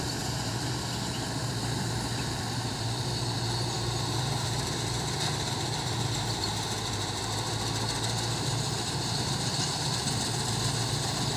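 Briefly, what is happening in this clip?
A Sonalika DI-60 RX tractor engine runs steadily under load while driving a tractor-mounted combine harvester's cutter and threshing works.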